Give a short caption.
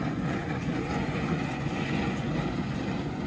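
Steady low rumble of wind buffeting the microphone outdoors, wavering a little in strength.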